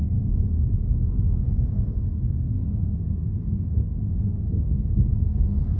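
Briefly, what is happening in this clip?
Steady low road rumble of a car driving on city streets, heard from inside the cabin: tyre and engine noise.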